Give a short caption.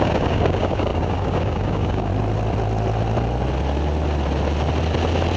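Motorcycle riding at road speed.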